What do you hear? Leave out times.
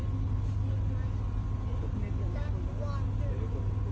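A boat's engine runs with a steady low drone as it cruises, and indistinct voices talk in the background.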